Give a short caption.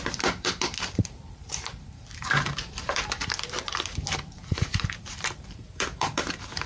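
Paper wrappers on bars of soap being handled, crinkled and torn open by hand, in irregular bursts of crackling.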